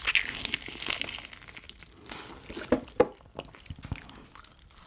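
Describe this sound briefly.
Close-miked ASMR eating sounds of roast pork: the crispy skin of a Schweinshaxe pork knuckle and BBQ pork ribs being torn, bitten and chewed, in a run of crunches and crackles with louder spells of crunching.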